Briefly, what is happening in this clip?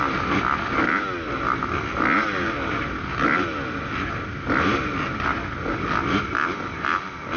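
A line of motocross bikes revving at the starting gate, engines blipping up and down in quick, overlapping bursts over a steady din.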